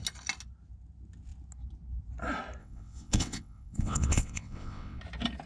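Scattered light clicks, clinks and scrapes of someone crawling through a house's crawlspace carrying tools, with a short breath about two seconds in and a longer scrape about three and a half seconds in.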